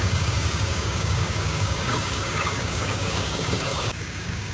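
Raw eggs frying with chopped vegetables in a hot nonstick pan, a steady sizzling hiss that drops suddenly in loudness about four seconds in.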